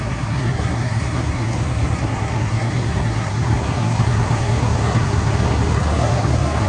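Engine idling steadily with a deep low running sound, which cuts off abruptly near the end.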